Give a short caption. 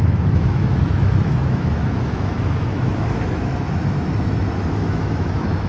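Road traffic going round a roundabout: cars and motorcycles driving past.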